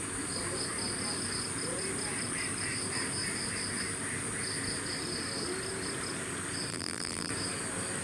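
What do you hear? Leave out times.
Chorus of insects: a steady high-pitched buzz.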